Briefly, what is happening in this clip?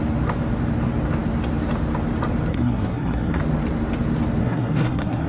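Light, irregular metallic clicks of a hand tool backing the Allen bolts out of a rear-main-seal installer tool on the crankshaft.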